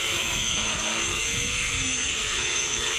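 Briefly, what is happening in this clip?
Angle grinder with an abrasive cutoff wheel spinning up and cutting through aluminum pipe, a steady harsh hiss over the motor's whine.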